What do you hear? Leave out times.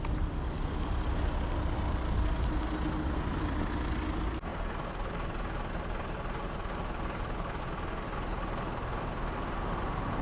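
Road traffic.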